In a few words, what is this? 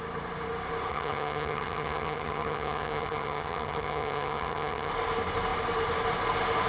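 motorcycle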